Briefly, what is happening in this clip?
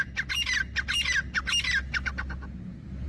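Grey francolins calling. Short single whistled notes come first.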